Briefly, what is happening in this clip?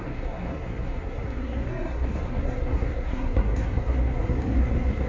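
MTR M-Train electric multiple unit accelerating out of a station, heard from inside the carriage.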